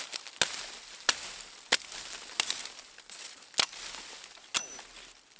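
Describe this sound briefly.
Hand saw cutting through a dead wooden log.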